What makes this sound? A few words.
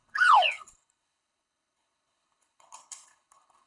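toy train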